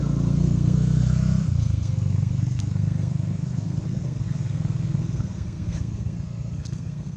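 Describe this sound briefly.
A motor vehicle engine passing close by.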